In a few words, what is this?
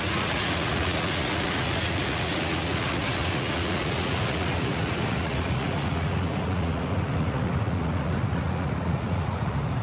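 freight train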